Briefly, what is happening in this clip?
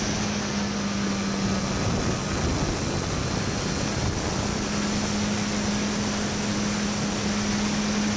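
Electric park flyer RC plane's motor and propeller heard from on board, humming steadily over wind rush on the microphone.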